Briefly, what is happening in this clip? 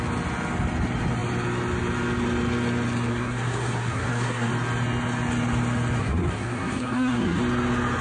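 Riding lawn mower engine running steadily.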